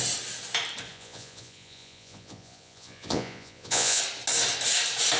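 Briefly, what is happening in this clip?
Hands setting balls of cookie dough on a metal baking tray on a wooden table: several sharp knocks and scraping rubs as the tray and hands shift on the tabletop.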